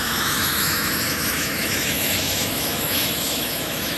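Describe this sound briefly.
JetCat P300 Pro model jet turbine of a Krill ARES XL running, a steady jet roar whose tone sweeps up and down as the aircraft hangs and turns low overhead.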